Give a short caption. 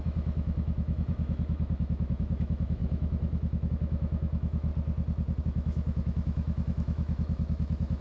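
Honda Rebel 500's parallel-twin engine running steadily at low speed, heard from the saddle, with no big rise or fall in revs.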